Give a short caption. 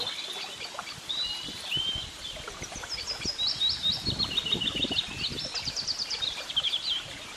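Small songbirds singing throughout in quick, repeated chirping trills, over scattered low thumps.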